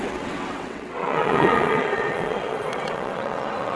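A vehicle driving by: engine and tyre noise that swells about a second in, then settles to a steady hum.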